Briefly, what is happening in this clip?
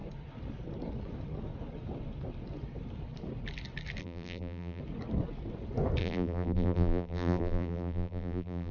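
Wind rushing over the microphone of a camera on a moving bicycle.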